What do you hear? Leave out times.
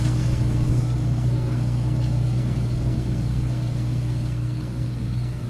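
Farm tractor engine running steadily under load while pulling a wheel hay rake, a low even hum.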